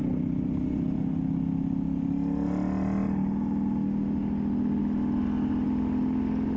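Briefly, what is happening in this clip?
Sport motorcycle engine with an aftermarket exhaust running steadily on the road, heard from the bike itself.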